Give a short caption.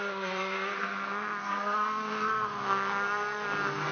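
Several small-engined touring cars of up to 1600 cc racing on a dirt autocross track, their engines revving up and down through the corners with several engine notes overlapping.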